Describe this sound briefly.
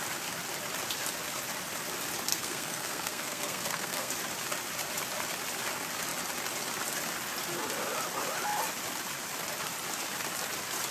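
Steady hiss of light rain, with a few faint ticks scattered through it.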